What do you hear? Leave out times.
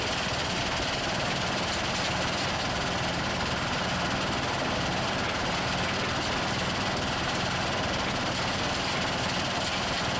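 Engine-driven soil screening machinery running steadily, a dense, unchanging mechanical noise.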